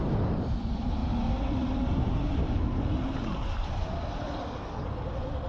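Wind buffeting the microphone over the whine of a Sur Ron electric dirt bike's motor, which steps up in pitch about halfway through.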